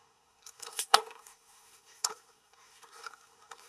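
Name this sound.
band saw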